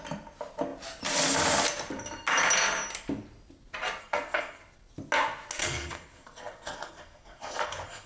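Cordless drill-driver running in several short bursts, driving screws through a metal corner bracket into a wooden cabinet, with small knocks between the runs.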